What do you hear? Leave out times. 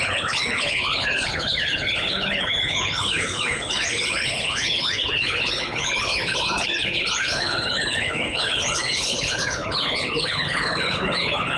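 Many white-rumped shamas (murai batu) singing at once from hanging cages: a dense, unbroken chorus of varied whistles and chirps.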